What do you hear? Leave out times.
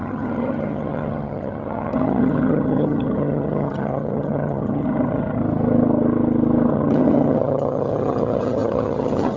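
Helicopter flying past, with steady rotor and engine noise.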